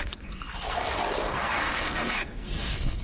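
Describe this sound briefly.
Fishing reel being cranked to bring in a hooked bass, in two spells of fast winding, with the fish splashing at the surface.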